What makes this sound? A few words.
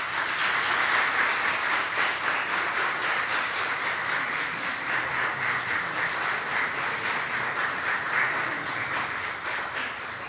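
audience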